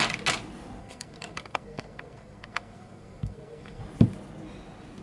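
Irregular light clicks and taps from a smartphone's plastic housing and a small pry tool being handled, with a heavier knock about four seconds in.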